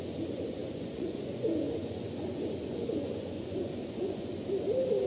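Owl hooting: a series of short, wavering low calls over steady hiss.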